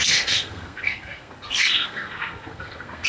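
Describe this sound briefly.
Zebra finches calling: a rapid, continuous run of short calls from several birds in the cage.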